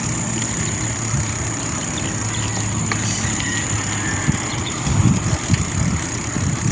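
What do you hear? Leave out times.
Bicycle ridden along a concrete road: steady low rumble of tyres and wind on the handlebar-mounted microphone.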